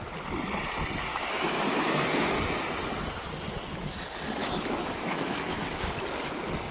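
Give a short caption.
Sea waves washing over a rocky shoreline.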